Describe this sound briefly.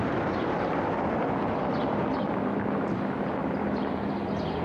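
Articulated street tram rolling through a junction on curved track amid passing car traffic.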